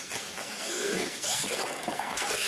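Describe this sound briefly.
Radio-controlled monster truck running over ramps on a concrete floor: motor whine rising and falling over tyre noise.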